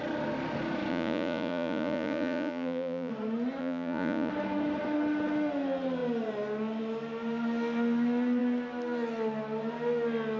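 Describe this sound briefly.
Honda-powered Dallara IndyCar's 2.2-litre twin-turbo V6 held at steady revs during a tyre-smoking burnout.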